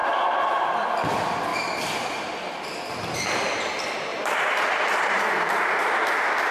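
Play sounds of an indoor futsal game in a sports hall: short high squeaks and knocks of the ball, with a sudden rise of noisy hall sound about halfway through that fades near the end.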